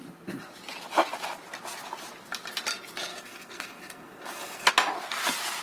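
Handling noise as an HO-scale model turntable bridge and paper instruction sheets are picked up, moved and set down on a tiled tabletop. Scattered clicks and knocks sound over paper rustling, with sharp knocks at the start and again near the end.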